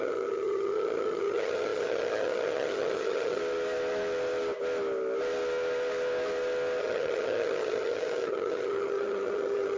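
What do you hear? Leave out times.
Steam whistle of Tweetsie Railroad No. 12, a narrow-gauge 4-6-0 steam locomotive, sounding one long loud blast of a multi-note chord that dips briefly a few times as the cord is worked.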